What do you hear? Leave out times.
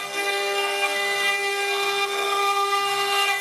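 Stone CNC router spindle whining steadily at a high pitch as its tool cuts wet stone, with a gritty grinding noise under the whine and a few brief dips in level.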